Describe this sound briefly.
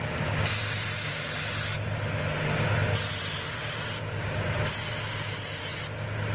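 Freight train hauled by two GE C30-7 diesel locomotives passing, the engines a steady low drone.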